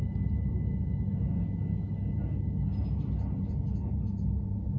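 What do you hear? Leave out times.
Bombardier Class 387 Electrostar electric train braking into a station.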